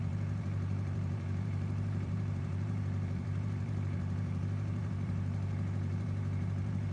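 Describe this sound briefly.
Carrier Vector 1550 trailer refrigeration unit running with a steady low hum.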